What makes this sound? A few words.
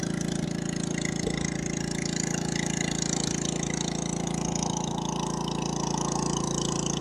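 boat engine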